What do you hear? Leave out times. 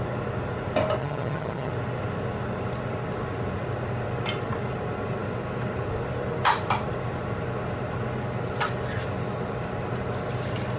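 Butter beans and a utensil clinking a few times against a large aluminium cooking pot as the beans are added.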